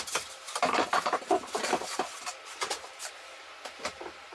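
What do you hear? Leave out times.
Nail gun driving nails into wooden siding boards.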